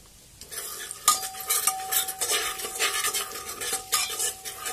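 A metal ladle stirring spices in hot ghee inside a pressure cooker, scraping and clinking against the pot over and over, with a light sizzle. About a second in, a steady ringing tone joins the scraping.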